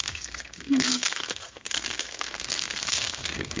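Foil wrapper of a Panini football card pack crinkling as it is peeled open at its crimped end, a dense run of crackles that grows busier after about a second.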